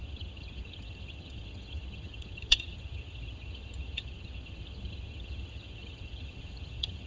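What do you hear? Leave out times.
Rain pattering on the creek surface and around the trail camera.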